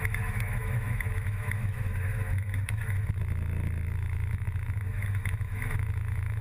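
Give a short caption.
A steady, loud, low engine drone that runs on without a break.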